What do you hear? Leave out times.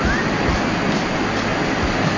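Ocean surf: waves breaking and washing up the beach as a steady rushing.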